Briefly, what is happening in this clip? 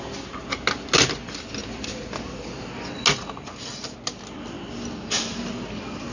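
Plastic casing of a Toshiba Satellite C640 laptop being handled and set down on a work mat.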